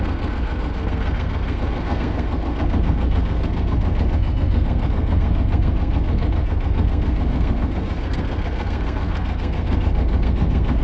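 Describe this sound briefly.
A sailboat's auxiliary engine runs steadily as the boat motors slowly under power, a continuous low rumble.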